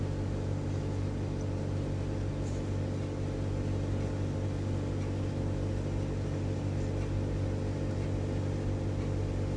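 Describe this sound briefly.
Ginger cat purring steadily while held and stroked.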